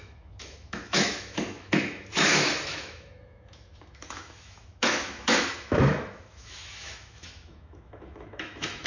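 Cordless impact driver run in short bursts, in two groups, as it spins out a rear suspension bolt on a Sur-Ron electric dirt bike, with a heavier thud about six seconds in.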